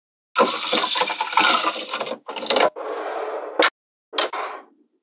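Small magnetic balls rattling and clattering against one another for about two seconds, then a softer rustle, and sharp clicks as magnet pieces snap together: two about half a second apart, and one more near the end.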